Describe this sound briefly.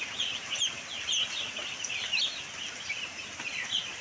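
A flock of young broiler chicks peeping without pause: many short, high peeps overlapping into one faint, continuous chorus.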